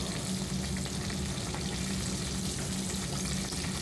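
Floured trout frying in hot olive oil in a stainless steel pan: a steady sizzle, with a low steady hum underneath.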